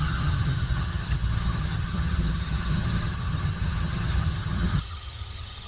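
Wind rumbling on the microphone of a moving motorcycle, with its engine running underneath. About four and a half seconds in it cuts suddenly to the quieter, steady rushing hiss of a waterfall in a canyon.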